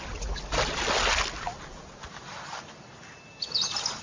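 Water splashing in a small plastic tub as a honey badger climbs out, loudest about a second in, then settling.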